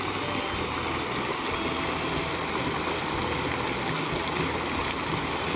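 Steady rushing and splashing of a geyser-fed fountain jet of hot mineral water, with a low rumble underneath.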